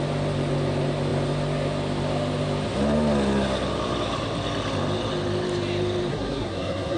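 Ferrari 599 SA Aperta's V12 idling with a steady note, a quick rev blip about three seconds in, then pulling away at low speed.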